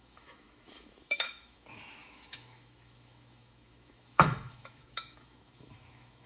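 A metal fork clinking and scraping against a glass mixing bowl while scooping batter. There are a few sharp clinks, a strong one about a second in and the loudest about two-thirds of the way through.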